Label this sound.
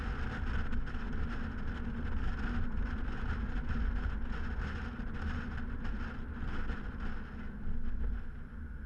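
car exhaust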